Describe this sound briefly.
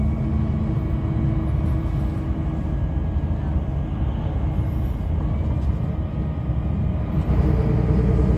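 Cabin noise inside a 2014 Temsa Safari HD coach on the move: a steady engine drone over low road and tyre rumble.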